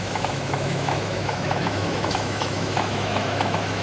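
Model live-steam engine running and driving a belt-driven model workshop. It makes a rhythmic light clicking and clatter, about three clicks a second, over a steady low hum.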